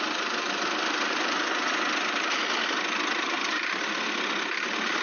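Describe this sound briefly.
Small electric motor and gearbox of a miniature toy tractor running steadily as it drives along, pulling a loaded trailer; a busy, even mechanical whirr that starts and stops abruptly.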